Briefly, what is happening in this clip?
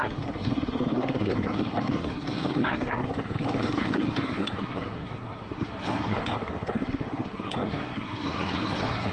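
KTM 500 EXC-F trail bike's single-cylinder four-stroke engine running.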